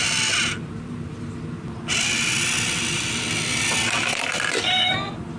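Battery-powered cat coin bank at work: its small motor whirs in two spells as the lid lifts and the cat's paw pulls the coin off the plate. A quick run of sharp clicks follows as the coin drops in and the lid snaps shut, then a short, falling meow near the end.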